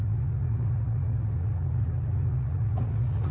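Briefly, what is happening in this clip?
1992 Casablanca Stealth ceiling fan running on its top speed, six: a steady low motor hum with the whoosh of the blades.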